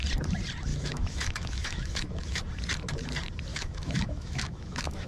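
A 4000-size spinning reel cranked fast to bring a jig up from the bottom, giving a quick run of sharp clicks, about four or five a second. Under it runs a steady low rumble of the boat.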